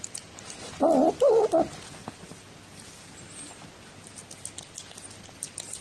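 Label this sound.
cat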